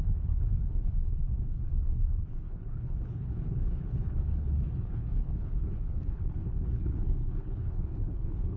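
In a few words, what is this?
car road noise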